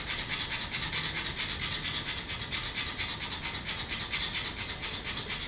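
Knife blade rubbed back and forth on a paste-coated honing bar in quick, even scraping strokes, several a second, stopping abruptly at the end. The blade's small damaged section of edge is being smoothed, with the chipping and burr worked off before resharpening.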